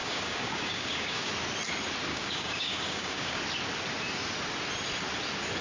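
Outdoor background with small birds giving short, scattered chirps over a steady hiss of ambient noise, and a single sharp click about one and a half seconds in.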